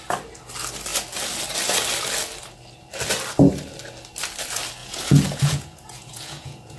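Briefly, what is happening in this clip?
Plastic wrapping crinkling and rustling as it is pulled off a personal blender's motor base and cord.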